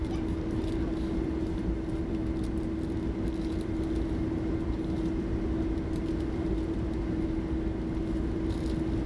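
Steady cabin noise inside a four-engine Boeing 747-400 on the ground with its engines at idle: a low rumble with a steady hum held on one note.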